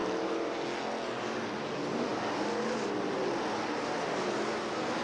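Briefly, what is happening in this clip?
Dirt late model race cars' V8 engines running hard around a dirt oval. Several engines overlap at once, their pitch rising and falling continuously as the cars throttle through the turns and pass by.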